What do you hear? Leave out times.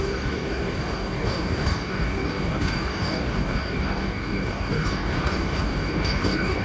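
Vande Bharat Express electric train rolling along the platform.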